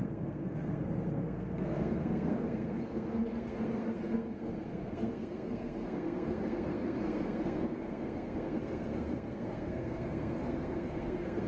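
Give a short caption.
Tokyo Metro Marunouchi Line subway train running through a tunnel, heard from inside the car: a steady rumble of wheels on rail with a few faint clicks.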